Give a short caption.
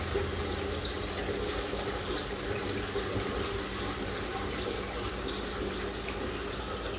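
Aquarium filtration running: a steady rush and trickle of moving water with a low steady hum underneath.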